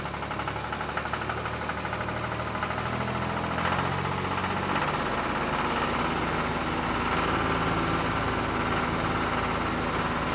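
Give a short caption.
Tractor engine sound, played for a toy remote-control tractor, idling steadily.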